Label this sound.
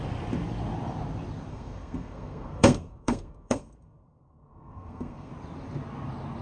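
angle grinder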